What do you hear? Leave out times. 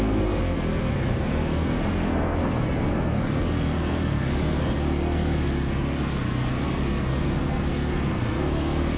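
Husqvarna dirt bike engine running while riding over sand, its pitch rising and falling with the throttle, with wind rush on the microphone.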